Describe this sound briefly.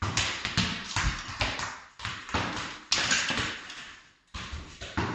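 Soccer balls kicked against a rebounder net and bouncing back onto a hardwood floor.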